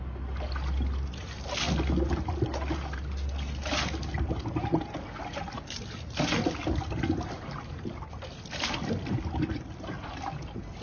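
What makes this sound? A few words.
water splash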